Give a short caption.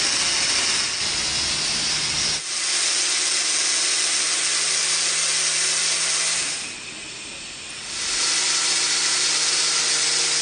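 Angle grinder running steadily with a hissing grind as a TIG tungsten electrode is sharpened against its disc, in place of a proper tungsten sharpener.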